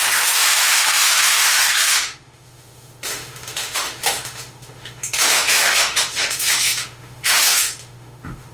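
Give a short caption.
Crisp crust of a freshly baked no-knead loaf crunching and crackling as a bread knife saws through it, in several long crunching strokes with sharp crackles between them.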